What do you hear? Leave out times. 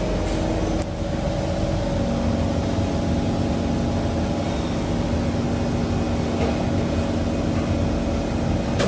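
Running noise inside an MRT train car: a steady rumble of wheels and traction motors with a few steady motor tones.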